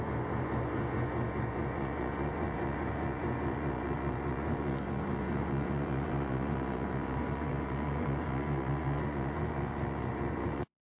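Paramotor's two-stroke engine and propeller running steadily in flight: a loud, even drone with a regular pulsing beat. The sound cuts off abruptly near the end.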